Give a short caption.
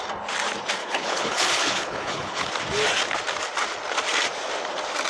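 Roofing underfelt rustling and crinkling as a gloved hand unrolls it and presses it into place, with scattered sharp clicks and light knocks.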